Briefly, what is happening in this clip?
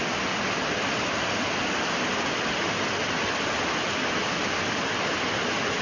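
A steady rushing noise, like running water or hiss, with no clear pitch, broken by two faint clicks.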